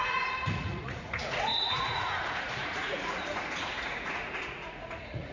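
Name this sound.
volleyball game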